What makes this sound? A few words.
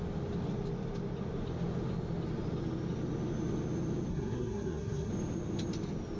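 ringback tone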